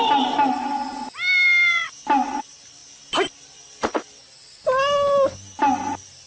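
Domestic cat meowing twice, two drawn-out meows about three seconds apart.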